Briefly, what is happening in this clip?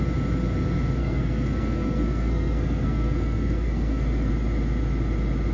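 Jet airliner cabin noise: a loud, steady engine and air rumble with a few faint steady whines over it, unchanging throughout.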